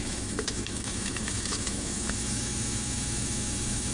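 Powdered drink mix pouring from a paper packet into a plastic pitcher: a steady hiss, with a few crinkles from the packet in the first second.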